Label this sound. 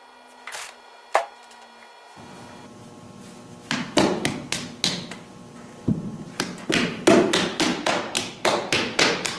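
tapping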